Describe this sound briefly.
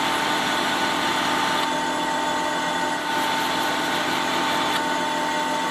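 Motor-driven felt polishing wheel coated in abrasive compound spinning with a steady whine, a steel knife blade held against it; the hiss of the blade on the wheel swells and fades several times as the blade is worked.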